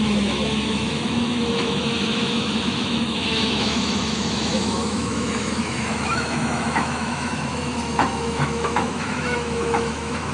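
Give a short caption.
Hyundai crawler excavator running steadily while digging, its engine hum carrying a steady whine.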